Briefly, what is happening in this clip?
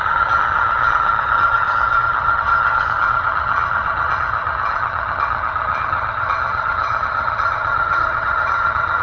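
Diesel switcher engine sound from the QSI DCC sound decoder in an HO-scale Broadway Limited SW7 model locomotive, played through the model's small speaker as it runs, together with the hum of its motor and wheels on the track. The engine sound runs steadily.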